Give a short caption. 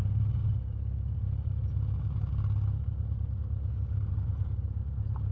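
Six-seat Honda Pioneer side-by-side's engine working under load as it crawls up a rock ledge, a steady low rumble.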